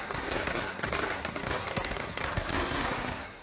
集應廟停車場, Wenshan District, Taipei City - SoundMap20121128-2
November 2012